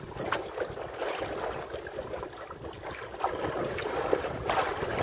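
Choppy sea water lapping and splashing against the hull of a small wooden outrigger boat, with wind on the microphone; short splashes stand out now and then.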